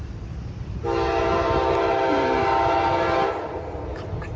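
Amtrak locomotive's multi-chime air horn sounding one long blast starting about a second in, then a short blast near the end. A low rumble from the approaching train runs underneath.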